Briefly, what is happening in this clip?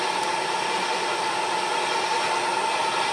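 Milling machine running, its gear cutter cutting teeth into a gear blank on a dividing head: a steady machine sound with a strong held tone.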